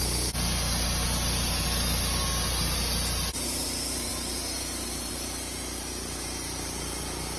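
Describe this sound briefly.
Wood-Mizer LT15 portable band sawmill running, its blade cutting through Douglas fir: a loud, steady mechanical noise in several abrupt stretches.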